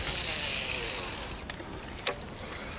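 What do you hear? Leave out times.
Fishing rod and reel being handled.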